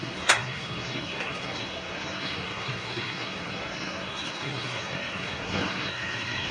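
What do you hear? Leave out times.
Outdoor ambience: small birds chirping now and then over a steady low hum of town background.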